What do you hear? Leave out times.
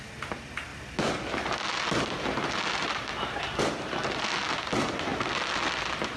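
Aerial firework shells bursting.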